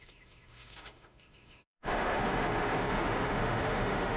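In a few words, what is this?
tractor engine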